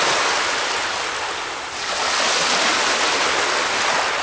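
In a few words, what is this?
ocean surf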